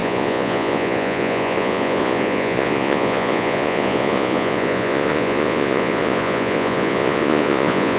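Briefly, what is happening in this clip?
Steady rushing of a river flowing over stones, growing gradually louder.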